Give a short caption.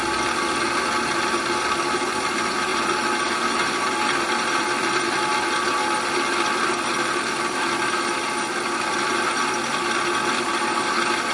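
Grinding wheel grinding the hard-faced flight of an oil expeller worm under coolant spray: a steady grinding hiss with several held tones from the running machine.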